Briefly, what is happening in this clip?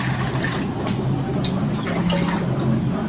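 Water scooped from a clay jar with a small metal bowl and poured into a large metal basin, splashing, with a few light clinks of metal.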